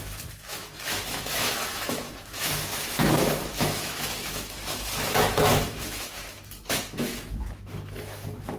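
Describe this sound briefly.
Plastic parcel wrapping being handled and cut open: irregular crinkling and tearing.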